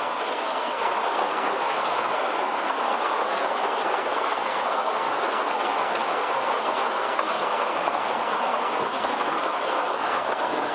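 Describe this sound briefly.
Heavy hailstorm: a dense, steady din of large hailstones pelting down, with countless hard ticks of individual stones mixed into the rush of rain.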